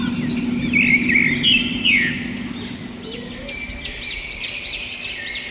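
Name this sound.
birds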